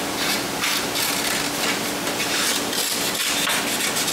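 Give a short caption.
Scissors cutting through construction paper in a string of uneven snips, a few of them louder.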